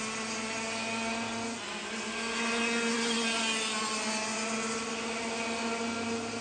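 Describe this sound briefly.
Racing go-kart engines running at high revs, a high-pitched buzzing engine note that rises and falls as the karts accelerate and lift off.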